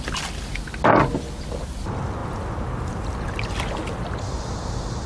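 Drinking from a plastic soda bottle, with one sharp, loud liquid sound about half a second in.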